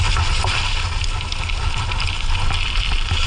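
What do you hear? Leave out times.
Dog scooter rolling along a trail behind two pulling dogs: a steady low rumble from the wheels over the ground, with light hiss and a few small clicks and rattles.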